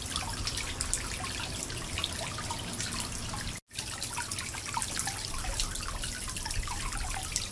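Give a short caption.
Water dripping from a faulty tap into a sink: many small, irregular drips over a steady low hum.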